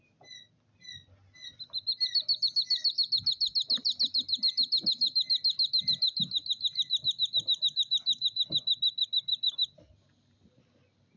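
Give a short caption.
Jungle bush quail chicks peeping: a few spaced peeps.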